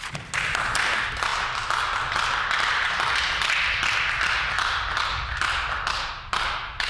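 Members of a legislative assembly applauding, a crowd of hands clapping that starts about half a second in and dies away near the end.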